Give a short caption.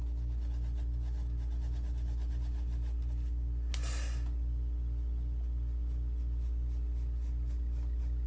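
Mechanical pencil shading on paper, a faint rubbing scratch of strokes, over a steady low hum with a regular throb.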